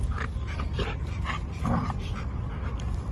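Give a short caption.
A German shepherd and another dog play-fighting, with short dog noises scattered through the play.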